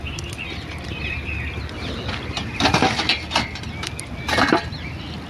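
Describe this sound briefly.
A wire frying strainer knocking against a large steel plate as fried snacks are tipped off it.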